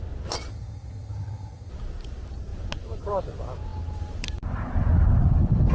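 Golf club striking a ball: a single sharp crack about half a second in, followed by low rumbling noise building near the end.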